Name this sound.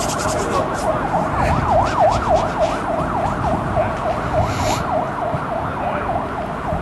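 siren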